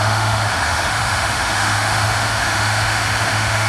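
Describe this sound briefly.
Heavy diesel construction machinery running steadily at an even, unchanging engine speed, a constant low hum.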